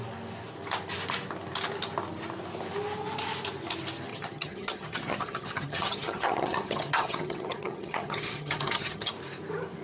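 Scattered clicks, taps and knocks of carpet-fitting hand tools working a carpet seam, the sharpest about six and a half seconds in.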